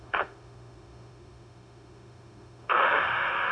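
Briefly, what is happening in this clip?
Police scanner radio between transmissions, heard through a Uniden SDS200's speaker.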